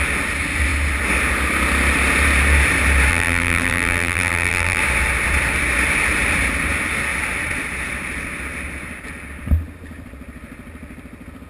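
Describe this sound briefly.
Wind noise on the camera's microphone over a Suzuki DR-Z motorcycle's single-cylinder engine running on the move.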